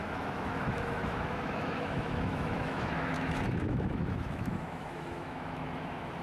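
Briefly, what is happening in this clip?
Steady rumbling noise of wind on the microphone mixed with the hum of highway traffic.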